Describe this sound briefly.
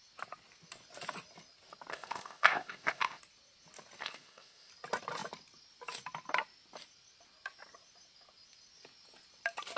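Dry wooden sticks knocking and clattering against each other as firewood is picked up from a pile on dry leaf litter, in irregular handfuls. A steady high insect drone carries on behind.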